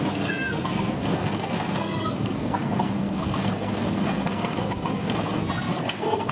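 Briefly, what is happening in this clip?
Wooden-spoked, metal-rimmed wheels of a field gun and limber rumbling steadily over concrete as the crew haul them on drag ropes, with the crew's footsteps.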